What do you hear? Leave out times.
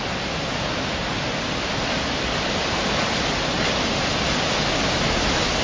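Heavy ocean surf breaking and washing in over rocks.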